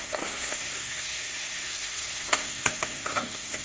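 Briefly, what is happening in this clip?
Olive oil, garlic and spices sizzling steadily in a hot nonstick frying pan.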